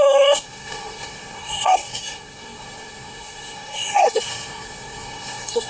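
Small dog crying out in three falling whimpers, the first the longest and loudest, another about two seconds in and a last about four seconds in: the crying-out that follows a fainting fit (syncope) brought on by severe mitral valve heart disease.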